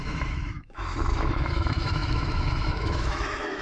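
Lion growling: a rough, continuous growl with a short break about a second in.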